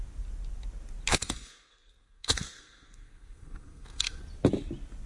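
Submachine gun firing: a quick burst of about three or four shots about one and a half seconds in, then a single shot about a second later. Sharp clacks follow near the end as the gun is held over the spare magazines for a reload.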